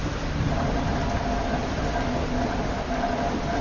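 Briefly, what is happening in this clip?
Steady, heavy rain falling.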